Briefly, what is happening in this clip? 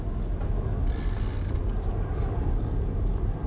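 Wind rumble on the microphone of a moving bicycle, with creaking and ratcheting from the bike's mechanism.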